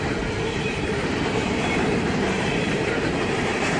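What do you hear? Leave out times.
Union Pacific diesel freight train.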